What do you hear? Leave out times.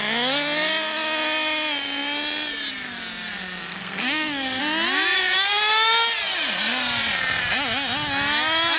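Small engines of two radio-controlled model cars running hard, a high-pitched buzz that keeps rising and falling as the throttle opens and closes.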